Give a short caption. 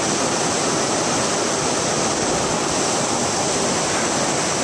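Shallow brook water running over rocks, a steady, close rush that doesn't let up.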